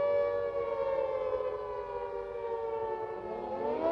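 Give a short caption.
Air-raid siren wailing.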